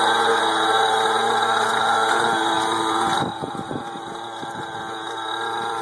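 O.S. .37 two-stroke glow (nitro) helicopter engine idling steadily. It drops in level about three seconds in, with a few scuffs of flip-flop footsteps on concrete around then.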